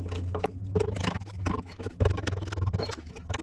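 Hammer and steel scraper chipping blistered paint off aluminum: a string of irregular sharp taps and scrapes as flakes crack loose, under a steady low hum. The paint is lifting because water got under it and corroded the aluminum.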